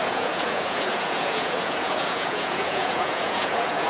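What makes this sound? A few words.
hiss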